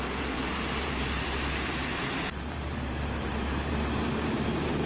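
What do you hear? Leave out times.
Heavy diesel trucks driving past on a rain-soaked road: a low engine sound under a steady hiss of rain and tyre spray.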